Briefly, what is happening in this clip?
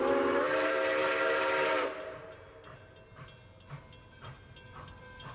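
Nickel Plate Road 765's steam whistle sounding a chord of several tones in the grade-crossing pattern: two long blasts, a short one and a final long blast. A low rumble and hiss from the approaching 2-8-4 Berkshire steam locomotive runs underneath.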